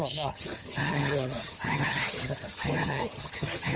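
Young German hunting terrier growling in short bouts as it bites and worries a dead wild boar.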